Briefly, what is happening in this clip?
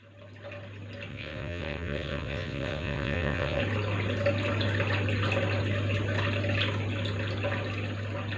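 Small decorative waterfall fountain: a thin stream of water splashing steadily into a glass fish tank over a low steady hum.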